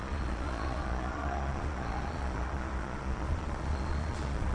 Berlin Wall of Sound, Potsdam Griebnitzsee under railway bridge, August-Bebel-Strasse 120909